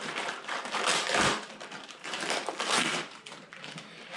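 A clear plastic parts bag crinkling and rustling in short bursts as it is opened and handled by hand.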